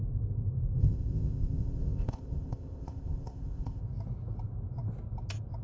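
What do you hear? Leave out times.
Low, steady road and engine rumble heard inside a moving Ford Fiesta's cabin, with scattered faint clicks.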